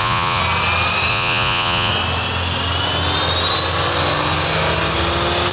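Scale Hughes 300C RC helicopter (500-size kit) spooling up for takeoff: a loud motor-and-rotor whine rising steadily in pitch, over a steady low hum.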